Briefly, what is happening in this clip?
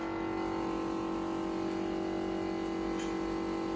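Automatic aluminium-cap crimping machine running.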